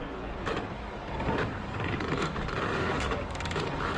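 A Jeep driving on an off-road demonstration course, heard over a steady din, with scattered knocks and clatter in the second half.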